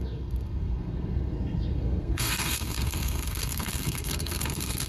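Stick (arc) welder welding a nut onto a steel caster bracket: after a quiet couple of seconds the arc strikes suddenly, about halfway in, and then crackles steadily.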